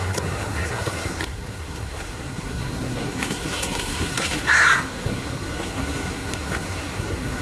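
Wooden spatula stirring and scraping thick cashew gravy in a metal pot, with scattered light knocks. About halfway through comes one short, loud, pitched squawk.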